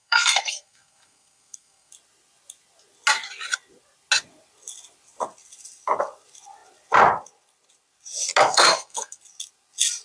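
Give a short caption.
Metal spoon clinking and scraping against bowls as spoonfuls of flaxseed gel are scooped and tipped in: about ten separate short taps with pauses between them.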